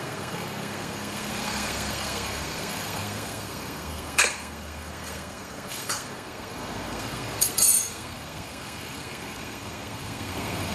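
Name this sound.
kitchen utensils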